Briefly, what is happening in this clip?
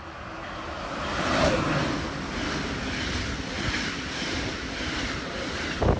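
An Amtrak passenger train passing through the station at speed.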